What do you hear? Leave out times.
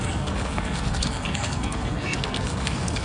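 Mute swans and their cygnets dabbling and sifting floating pellets from the water surface, a steady wet slurping and splashing.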